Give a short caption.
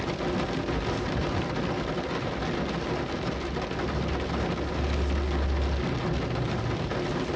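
Steady rain falling and pattering on a surface, with a couple of sharp knocks.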